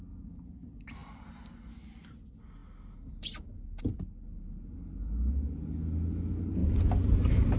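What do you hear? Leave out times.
Pickup truck driving on a snow-covered dirt road, heard from inside the cab.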